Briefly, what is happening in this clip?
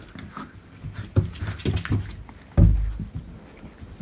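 Several Siberian husky puppies licking and mouthing at a person's hand: irregular wet smacking and small clicks throughout.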